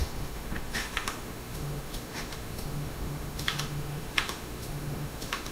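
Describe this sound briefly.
Computer keyboard keys and mouse buttons clicking at irregular intervals, a scattering of single clicks, over a faint low hum.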